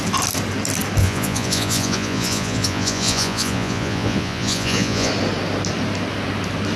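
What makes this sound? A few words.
henna cone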